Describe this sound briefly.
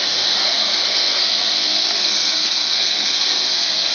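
Light military helicopter running on the ground with its main rotor turning, ready to lift off.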